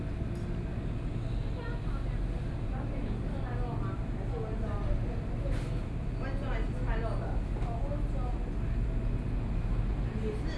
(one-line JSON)
{"title": "Linsen S. Rd., Taipei City - In the restaurant", "date": "2013-10-10 11:36:00", "description": "In the restaurant, Binaural recordings, Sony PCM D50 + Soundman OKM II", "latitude": "25.04", "longitude": "121.52", "altitude": "13", "timezone": "Asia/Taipei"}